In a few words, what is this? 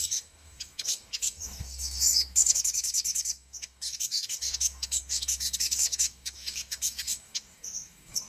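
spiderhunter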